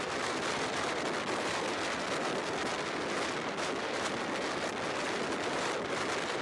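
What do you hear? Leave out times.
Passenger train running at speed, heard from an open window of a carriage. The wind rushes steadily over the microphone, mixed with the rolling noise of the wheels on the rails.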